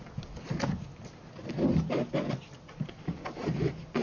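Grivel G12 New Classic steel crampon being unstrapped from a boot: the nylon binding strap is pulled through its metal rings and buckle, giving irregular light clinks and rustling of webbing.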